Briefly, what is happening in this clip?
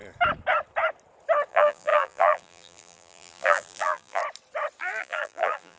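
Beagle giving tongue while working a scent line through the grass.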